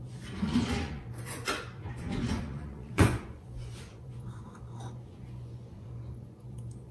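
Kitchen handling noises: two soft sliding sounds, then a sharp click about three seconds in, and a few faint ticks after.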